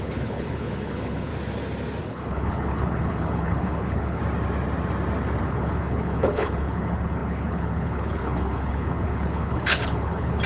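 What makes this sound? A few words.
tow truck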